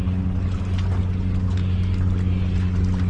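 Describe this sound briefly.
A boat's engine droning steadily: an even low hum with overtones and no change in pitch, with a few faint ticks over it.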